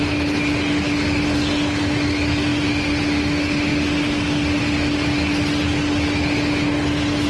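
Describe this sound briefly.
Aschersleben SZ 2000x1500x9000 guideway grinding machine (built 1988) running while grinding a workpiece: a steady hum with a constant hiss above it.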